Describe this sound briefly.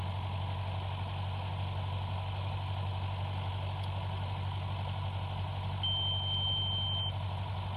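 Cessna 172's piston engine and propeller running steadily at low power, a loud constant drone as heard inside the cabin.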